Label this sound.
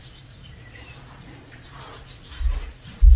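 skin rubbing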